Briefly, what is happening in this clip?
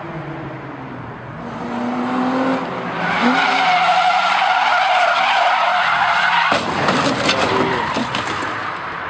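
A car's engine revving up and down.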